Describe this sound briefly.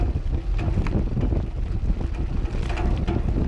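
Wind buffeting a GoPro camera's microphone on a mountain bike ridden at speed, over the steady noise of knobby tyres on a dirt fire road and the bike rattling on the bumps.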